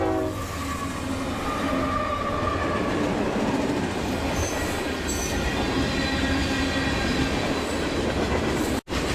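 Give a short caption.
Freight train's horn sounding the grade-crossing signal.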